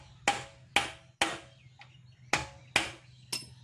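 Hammer striking metal on a Piaggio Ape engine to knock loose a tight bolt: seven sharp, ringing blows, about two a second, with a short pause about halfway.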